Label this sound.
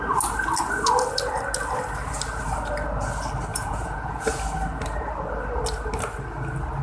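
cutlery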